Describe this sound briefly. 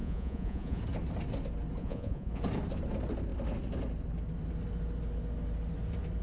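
Komatsu PC75UU-2 mini excavator's diesel engine running steadily under load, heard from inside the open cab while the machine is worked on its new travel pedals.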